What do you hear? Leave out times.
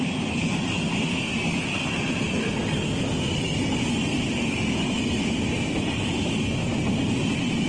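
Passenger coaches of an express train running through a station at high speed: a loud, steady rush of wheels on rail and moving air.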